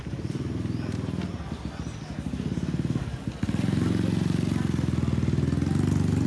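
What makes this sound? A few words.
scooter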